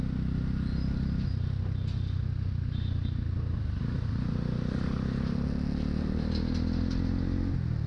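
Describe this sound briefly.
Motorcycle engine running as the bike rides along a road.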